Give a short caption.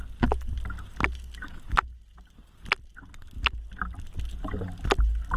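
Seawater sloshing and splashing around a camera at the sea surface.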